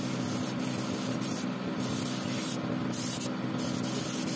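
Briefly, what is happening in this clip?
Compressed-air spray gun hissing as it sprays melamine gloss lacquer, the hiss cutting out briefly several times, over a steady machine hum.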